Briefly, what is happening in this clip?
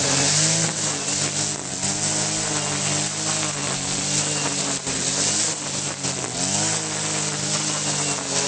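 Kawasaki TJ45 two-stroke brush cutter running at high throttle as it cuts thick overgrown grass, its engine note wavering up and down as the load on the cutting head changes, over a steady high hiss.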